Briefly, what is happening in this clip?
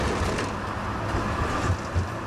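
Z-class tram running along the street, heard from inside the car: a steady rumble of wheels on rails and body rattle, with a few short knocks and clicks.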